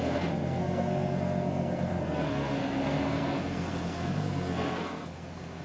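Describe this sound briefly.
Off-road 4x4 engine running, its revs rising and falling several times.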